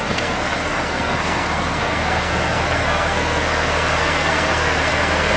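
Engine of a Portland replica cable tram running steadily as the tram rolls slowly past at close range, its low hum growing slightly louder. A brief louder sound breaks in near the end.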